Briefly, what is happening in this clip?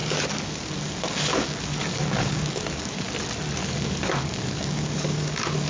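Sliced zucchini, peppers, onions and mushrooms sizzling in a foil-lined pan on a hot grill as they cook down and release their moisture. A spatula stirs them, adding scattered scrapes and crinkles of the foil over a steady hiss.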